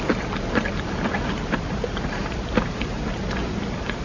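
Close-up sound of someone chewing soft stir-fried Korean zucchini (hobak-bokkeum): irregular wet clicks and smacks, the sharpest about half a second, one second and two and a half seconds in.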